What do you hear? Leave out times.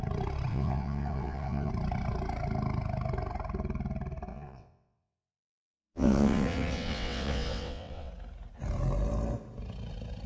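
Designed Ichthyovenator dinosaur roar, made from layered and altered animal recordings.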